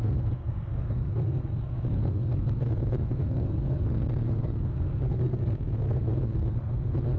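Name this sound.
rumble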